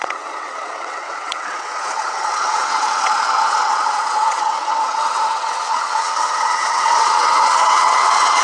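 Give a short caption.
O gauge model train running along the track, its wheels and gearing rattling with a steady whine.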